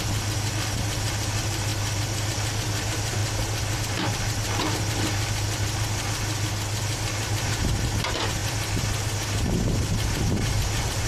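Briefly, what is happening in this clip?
Chevrolet 350 small-block V8 idling steadily.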